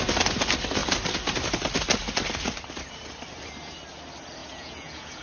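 Herd of plains zebras galloping: a rapid, dense drumming of hoofbeats that stops about two and a half seconds in, leaving a much quieter stretch.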